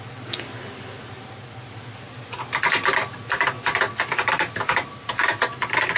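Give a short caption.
Typing on a TRS-80 Model III keyboard.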